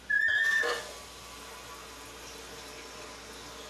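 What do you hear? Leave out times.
Water supply turned on at a newly installed toilet.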